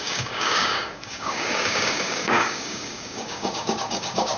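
Coin scraping the coating off a scratch-off lottery ticket in quick, short strokes, with one sharp click about two and a half seconds in.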